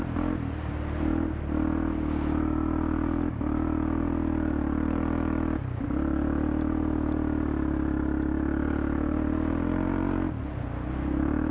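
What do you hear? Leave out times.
Off-road vehicle engine running under load, its pitch rising and falling with the throttle, with several brief dips where the throttle is let off.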